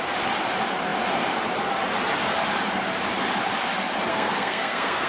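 Seibu Ikebukuro Line electric commuter train passing at close range over a level crossing: a steady, loud rush of wheels on rail and car bodies going by. The crossing's warning bell rings faintly underneath, with wind buffeting the microphone.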